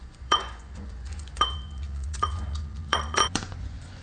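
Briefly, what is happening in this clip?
Kitchen scissors snipping dried red chillies into a ceramic bowl.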